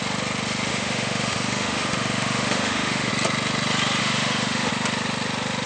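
Craftsman riding lawn tractor's engine running steadily while the tractor drives along, a fast, even throb with a few light clicks over it.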